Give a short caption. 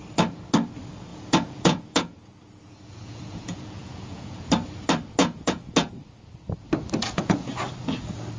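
Sharp metal-on-metal taps in three quick bursts, the last lighter: a hand tool striking an Allen wrench used as a drift to seat a part on a clutch master cylinder.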